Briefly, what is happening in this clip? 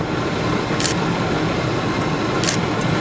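Inside the cabin of a Boeing 777-300ER on its takeoff roll: the GE90-115B engines at takeoff thrust with a steady runway rumble.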